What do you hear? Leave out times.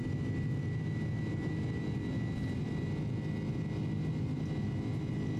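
Boeing 767-300 jet engines at takeoff power, heard from inside the cabin.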